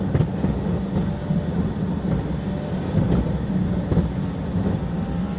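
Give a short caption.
A car being driven, heard from on board: steady engine and tyre-road noise.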